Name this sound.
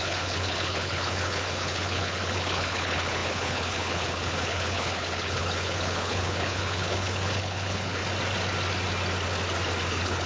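wood chipper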